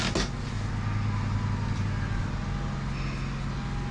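GenMax GM10500iET tri-fuel inverter generator's 458 cc four-stroke OHV engine running steadily on propane, heard from inside the RV it powers, with a sharp click about half a second in.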